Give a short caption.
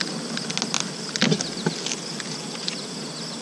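A few sharp clacks and knocks as a beehive's metal-clad telescoping outer cover is handled and lifted off.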